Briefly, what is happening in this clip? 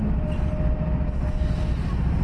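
Union Pacific diesel locomotives running at low speed at the head of a train of empty grain cars: a loud, steady, heavy rumble.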